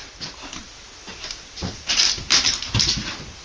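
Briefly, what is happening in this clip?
A Shiba Inu puppy's claws clicking and skittering on a hardwood floor as it chases.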